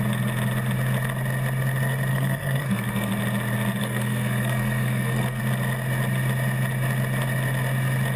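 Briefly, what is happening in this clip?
Motorcycle engine running at speed on a race track with two people aboard, loud and steady.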